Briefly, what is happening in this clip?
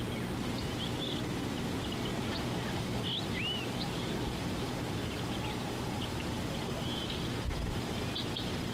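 Wild birds calling with scattered short chirps and small arched whistles over a steady outdoor background hiss.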